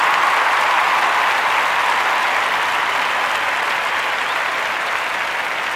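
Audience applause, a steady wash of clapping that gradually eases off.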